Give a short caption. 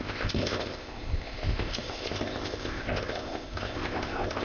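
Santa Cruz Bronson full-suspension mountain bike riding down a rough, rocky trail: tires grinding over rock and the bike's chain and frame rattling, with many sharp knocks throughout over a constant low rumble.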